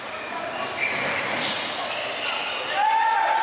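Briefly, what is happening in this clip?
Basketball game sounds in an echoing gym.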